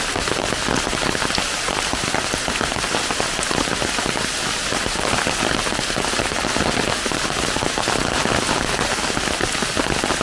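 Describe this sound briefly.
Heavy rain falling through a forest, a steady dense patter of countless separate drops striking close by.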